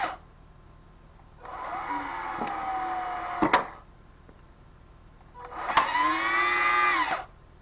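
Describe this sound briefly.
Old Black & Decker cordless drill motor, driven by an Arduino, winding and unwinding the cord on a spool to raise and lower a chicken coop door.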